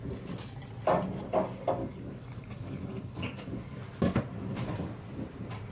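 Cloudy rice-rinsing water poured from a bowl into a glass jar packed with pickling greens, with a few short knocks; the loudest is a sharp knock about four seconds in.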